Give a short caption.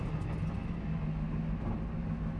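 Turbocharged Lexus 1UZ-FE V8 in a Nissan 200SX drift car heard from inside the cabin, held at high revs with the throttle worked so the pitch rises and falls again and again, with tyres squealing.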